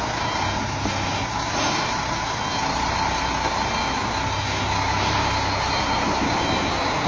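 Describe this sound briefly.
B-double (superlink) truck reversing, its diesel engine running steadily at low revs, with its reversing alarm sounding repeatedly over the engine.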